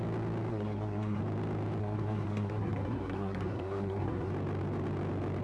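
Recorded Rolls-Royce Merlin V-12 engine sound idling steadily, played by the RC P-51 Mustang model's onboard sound module and amplifier to imitate the real warbird's engine.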